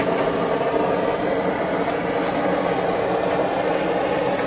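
Butane canister blowtorch flame hissing steadily as it singes the last feathers and down off a plucked duck.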